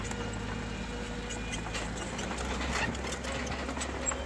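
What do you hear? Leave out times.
Diesel engine of heavy earthmoving machinery running steadily with a deep drone.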